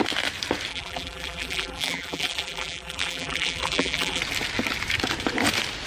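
Shiny metallic foil gift wrap crinkling and crackling as it is picked at and pulled off a cardboard gift box, with one sharper crackle about two seconds in.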